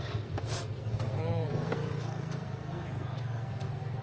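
Street traffic with a steady low engine rumble, like motorbikes running nearby. Faint voices and a few light clinks sound over it.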